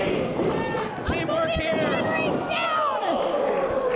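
Wrestlers' bodies slamming onto the wrestling ring canvas: two sharp thuds a little over a second in, about half a second apart, amid shouting voices.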